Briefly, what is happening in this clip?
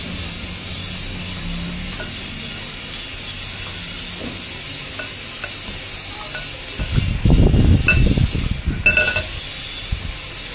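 Close-up eating sounds: chewing and fingers working through crab and rice, with scattered small clicks.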